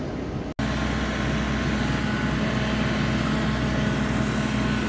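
Steady mechanical hum of airport ground equipment, with a low drone and a few steady whining tones. The sound cuts out abruptly for an instant about three quarters of a second in.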